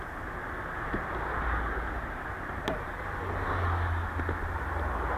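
Steady street traffic rumble, swelling as vehicles pass, with a single sharp click about halfway through.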